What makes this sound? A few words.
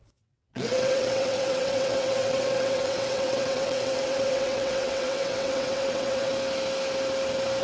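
spot cleaner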